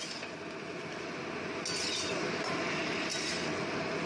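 Metal spatula stirring and scraping vegetables and leafy greens around an aluminium wok, over a steady hiss of frying. Three sharper scrapes or knocks of the spatula on the pan come about two, two and a half and three and a quarter seconds in.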